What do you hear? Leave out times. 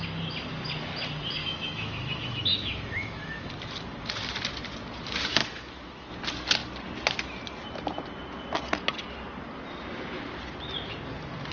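Dry dead leaves and twigs crackling and snapping underfoot in irregular steps, in two spells. Faint bird calls and a steady high whine sit in the background.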